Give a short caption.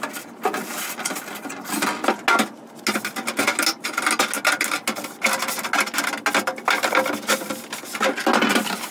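Empty sheet-metal bin organizer case being handled and turned on a tabletop: irregular light knocks, taps and scrapes of metal against the table and hands, with a few sharper knocks scattered through.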